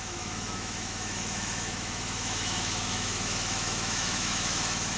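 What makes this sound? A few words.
lawn mower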